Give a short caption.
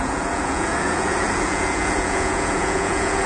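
Heavy diesel engines of a CLAAS Lexion 760 combine harvester and a New Holland tractor running under load while trying to pull the combine out of the mud.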